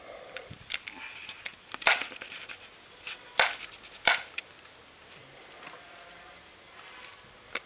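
A large knife chopping raw green plantains on a wooden cutting board: a string of sharp chops, three loud ones in the middle and several lighter ones, with quiet scraping and rustling between.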